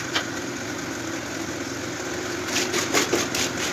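Steel trowel scraping and knocking against a metal pan of sand-cement mortar, with a few sharp scrapes about three seconds in and a knock near the end as the pan is tipped out. A steady motor hum runs underneath.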